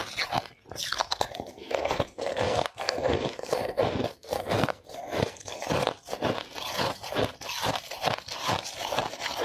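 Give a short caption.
Close-miked crunching of ice being bitten and chewed: rapid, continuous crunches with no real pause, as balls of frozen ice are eaten.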